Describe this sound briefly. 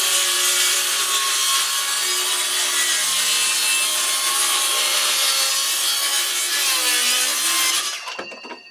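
DeWalt cordless circular saw cutting a long cut through a plywood shelf board, the motor's pitch dipping and wavering under load.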